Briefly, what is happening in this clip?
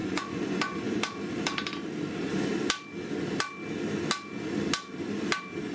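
Hand hammer striking red-hot 5160 steel on an anvil while forging the tang of a sword blade.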